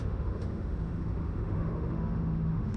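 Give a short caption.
City street traffic.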